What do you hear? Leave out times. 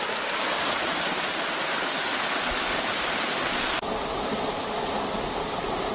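A tall, thin waterfall splashing onto a rocky pool: a loud, steady rush of falling water.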